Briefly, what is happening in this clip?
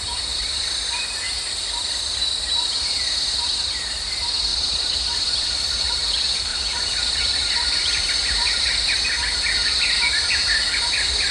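Natural outdoor ambience of insects droning steadily at a high pitch.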